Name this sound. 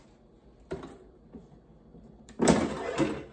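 air fryer drawer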